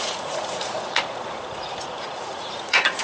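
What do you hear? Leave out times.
Steel hand tools clanking against a truck's rear suspension while wrenches are set on its seized torsion-rod bolts.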